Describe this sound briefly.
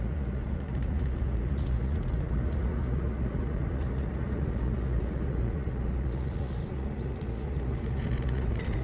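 Steady low rumble of a car's engine and tyres on the road, heard inside the cabin, swelling a little at times, with scattered light clicks.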